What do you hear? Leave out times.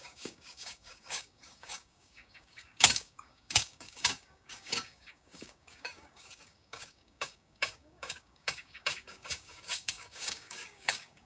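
A machete hacking and scraping along a thin bamboo pole: a long run of quick, irregular sharp knocks and scrapes.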